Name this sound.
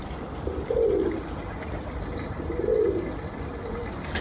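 pigeon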